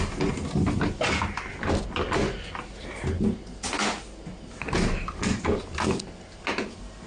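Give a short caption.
Broken plastic door handle of a Hotpoint front-loading washing machine being pulled again and again, making a series of clicks and clacks.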